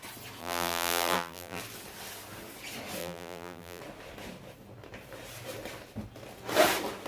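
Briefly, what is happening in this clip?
Styrofoam packing blocks rubbing and scraping against a cardboard carton in several separate bursts as the packed appliance is worked out of its box.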